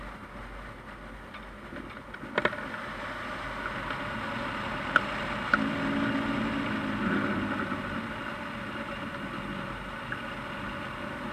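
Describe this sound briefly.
Steady rush of airflow and wind over a hang glider in flight, heard on the glider-mounted camera's microphone.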